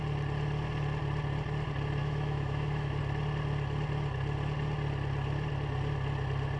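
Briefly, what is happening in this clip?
Yamaha FZ1's inline-four engine through a LeoVince GP-Style exhaust. Its pitch rises.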